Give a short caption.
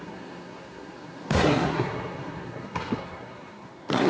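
Aerial fireworks shells bursting overhead. There are a dozen or so sharp bangs, each with a long echoing fade.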